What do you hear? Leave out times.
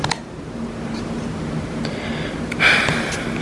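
Handling noise from a hand-held camera.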